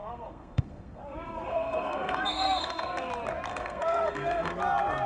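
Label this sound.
cheering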